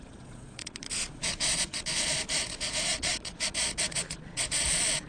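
Fishing reel ratcheting in quick, irregular bursts while a hooked salmon is played. The sound starts about a second in and stops near the end.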